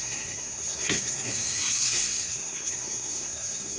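Steady high-pitched insect drone, with a single sharp snap about a second in and a brief faint chirp-like call near two seconds.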